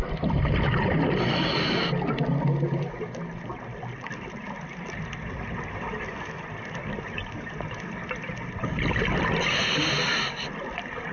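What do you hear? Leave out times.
Underwater sound through a GoPro's dive housing.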